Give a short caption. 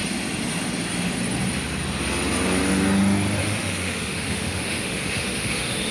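Police turbine helicopter's engine and main rotor running on the ground and spooling up for takeoff: a high turbine whine and a lower rotor note both climb slowly in pitch while the sound grows louder.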